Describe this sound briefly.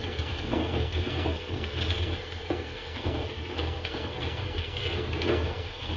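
Electric hand mixer running, its beaters whisking egg, sugar and flour batter in a glass bowl, with a steady motor hum.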